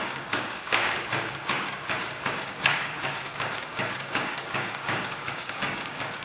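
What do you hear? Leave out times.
Hand-operated push-down vegetable chopper being pumped: the plastic plunger knocking down again and again as its stainless steel blades chop vegetables in the plastic bowl.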